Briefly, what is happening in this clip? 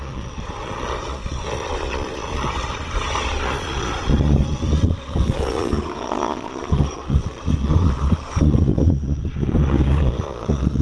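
Goblin Kraken 580 electric RC helicopter flying 3D aerobatics: its main rotor blades chop and swish through constant pitch changes over the whine of its brushless motor and drive, which rises and falls as the load shifts.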